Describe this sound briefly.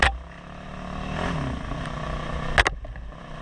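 Off-road motorcycle engine running on a rough trail, its pitch repeatedly rising and falling as the throttle opens and closes. Frequent sharp knocks and clatter are scattered throughout.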